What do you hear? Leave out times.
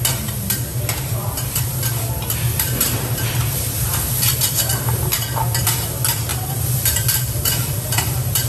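Two metal spatulas clacking and scraping rapidly and irregularly on a steel teppanyaki griddle as Japanese fried rice is chopped and turned, over the steady sizzle of the rice frying. A steady low hum runs underneath.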